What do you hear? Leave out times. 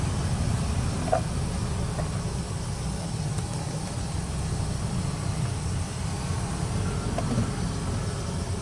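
Gas burner under a large steel wok running with a steady low rumble while the red capcay sauce heats, with a few faint clicks.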